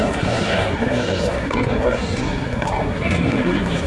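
Voices talking at a distance over a steady outdoor city rumble. A little before halfway through there is a single sharp knock: a rubber handball bouncing once on the concrete court.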